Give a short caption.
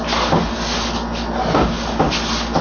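Cardboard box of a PC case being handled and opened: a few knocks.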